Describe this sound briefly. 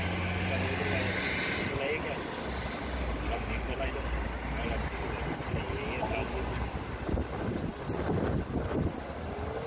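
Road traffic: vehicles driving past on a roundabout road, over a steady low engine hum, with some wind on the microphone.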